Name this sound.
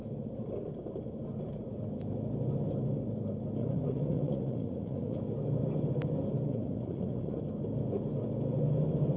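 vehicle engine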